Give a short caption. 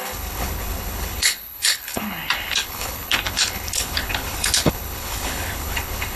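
Socket ratchet wrench clicking in quick runs of pawl clicks as the bearing cap bolts on the Continental Z129 engine's crankshaft are tightened.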